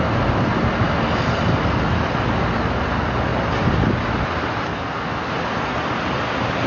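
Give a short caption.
John Deere 310J backhoe's 4045DT four-cylinder turbo-diesel running as the machine drives, a steady engine drone.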